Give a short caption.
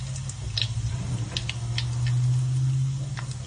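A tadka of mustard seeds, cumin and curry leaves frying in hot oil in a kadhai: scattered sharp pops and crackles of the seeds.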